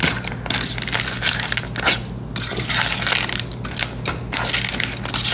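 A fork stirring and chopping scrambled eggs into dry kibble in a stainless steel dog bowl: irregular clicks and scrapes of the fork on the metal and on the kibble.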